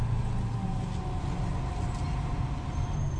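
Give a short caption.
Steady low engine drone heard from inside a large vehicle's cab.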